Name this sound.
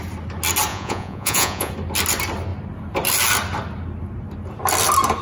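ratchet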